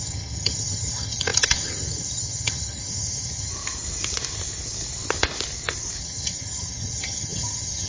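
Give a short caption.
Wood fire crackling: scattered sharp pops over a steady hiss.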